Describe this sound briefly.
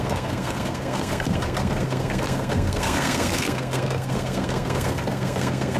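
Rustling and crinkling of a foil-faced foam insulation sheet being handled and fitted against the van's metal wall.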